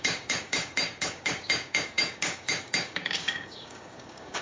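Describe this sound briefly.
Hand hammer forging hot steel on an anvil, squaring up a knife blank made from a sickle bar mower guide.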